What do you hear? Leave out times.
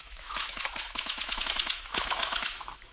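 Paintball markers firing.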